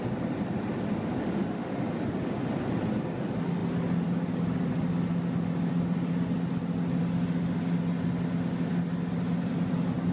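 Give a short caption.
Cabin noise of a Zenair Zodiac 601XL-B light aircraft in cruise flight: its Rotax 912ULS four-cylinder four-stroke engine and propeller running steadily at about 5,000 rpm, under a constant rush of air noise.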